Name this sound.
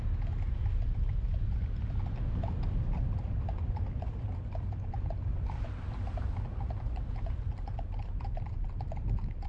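horse hooves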